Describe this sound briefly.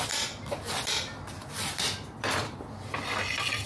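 Knife and plates clattering as a cooked gözleme is cut on a wooden board and plated.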